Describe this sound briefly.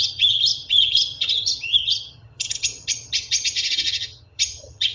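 Cucak cungkok, a leafbird, singing.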